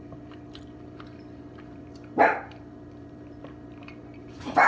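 A dog barking: one short bark about two and a half seconds in, then loud barking starting near the end.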